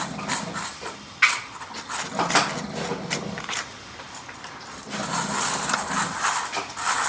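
Wet cat food being fed out: a metal tablespoon scooping and clicking against the food bowls, with cats eating from cans and bowls. Scattered sharp clicks and short scrapes come and go.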